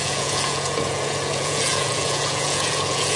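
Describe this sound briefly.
Sliced onions and whole spices sizzling in hot oil in a pressure cooker, with ginger-garlic paste just added, while a wooden spoon stirs and scrapes through them.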